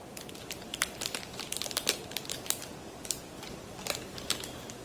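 Plastic ice cream wrapper crinkling and crackling as it is torn open and peeled back from the bar, in quick, irregular crackles.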